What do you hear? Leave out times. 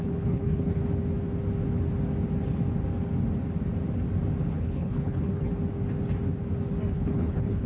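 Airliner cabin noise during the approach to landing: the steady rush of the jet engines and airflow, heard from a window seat over the wing, with a steady drone-like tone running through it.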